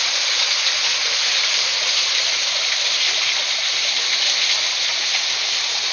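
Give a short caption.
A small forest creek and its little waterfalls rushing, a steady, even hiss of flowing water with no let-up.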